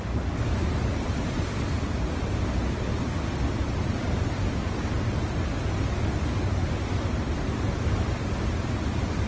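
Loud, steady rushing of a river in flood: the Tanaro's swollen, muddy torrent surging in high breaking waves.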